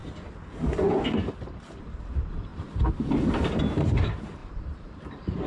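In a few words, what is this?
kayak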